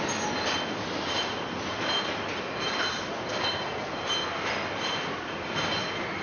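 Car assembly-line din: a steady mechanical noise of conveyors and machinery, broken by frequent sharp metallic clicks and clanks, with faint high steady whines.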